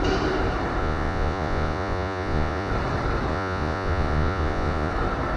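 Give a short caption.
Railway noise from a diesel shunting locomotive running steadily on the station tracks.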